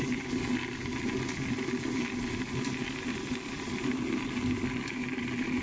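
Motor-driven firework star roller running steadily, its bucket turning with a batch of small round stars tumbling inside.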